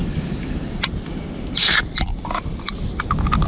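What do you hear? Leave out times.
Rustling and scraping as a backpack is rummaged through on dry leaf litter.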